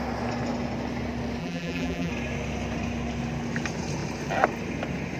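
Steady low hum of an engine running, with a held tone in it that fades out about three and a half seconds in. A sharp click about four and a half seconds in as the cabin air-conditioning filter is pressed back into its housing.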